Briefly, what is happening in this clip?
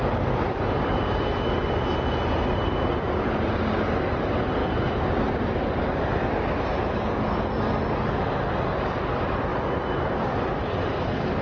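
Canadian Pacific intermodal freight train rolling by: a steady rumble of double-stack container cars on the rails, with a few faint, brief high tones on top.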